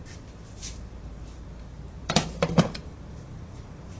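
Glass pot lid with a metal rim set down on a simmering pot of broth, clinking sharply two or three times in quick succession about two seconds in.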